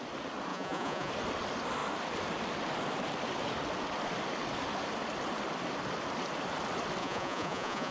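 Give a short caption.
Shallow river water rushing steadily over rocks, heard close up while wading through it.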